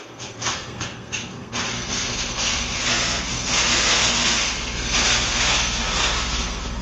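Plastic wrapping being handled and crinkled at a kitchen counter: a run of separate crackles for about the first two seconds, then denser, uneven rustling.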